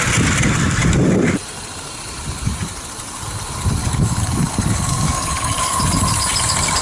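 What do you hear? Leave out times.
Small live-steam garden-railway locomotive running past with a train of wooden wagons, its wheels clattering and knocking over the track.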